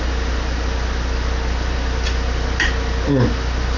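A steady low hum, with a single sharp click a little under three seconds in and a short "mm" from a man eating near the end.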